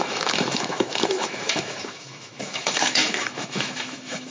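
Rustling and small knocks from handling an unzipped fabric headphone carrying case and the headphones inside it, with one sharp click about three seconds in.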